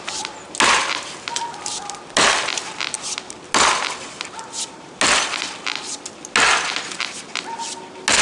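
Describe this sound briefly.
Rinaldi "American" boy's axe chopping into a fallen beech limb.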